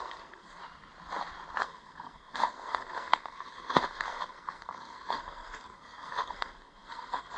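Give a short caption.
Footsteps of a person walking through forest undergrowth, crunching leaf litter and brushing low plants with many irregular soft steps and rustles.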